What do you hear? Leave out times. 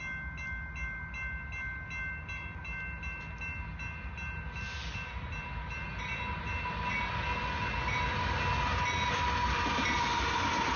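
A loaded coal train passing a road grade crossing.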